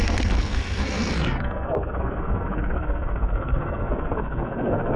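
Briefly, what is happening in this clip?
Wind buffeting an action camera and a mountain bike rattling over a rough dirt trail, with frequent clicks and knocks from the bike.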